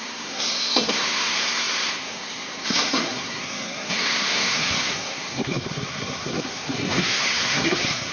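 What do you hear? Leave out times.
Automatic maxi roll paper band saw cutting machine running.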